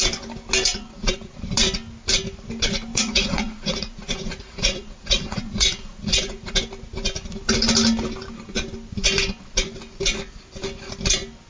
Small metal bucket swinging on its handle while being carried.
hinge, metal, metallic, swinging, hinges, movement, swing